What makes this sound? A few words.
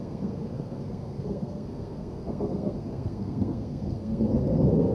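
thunder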